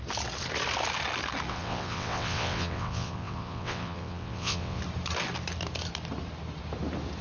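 Footsteps scuffing and crunching on gritty concrete and grass, a few separate steps, over a low steady hum.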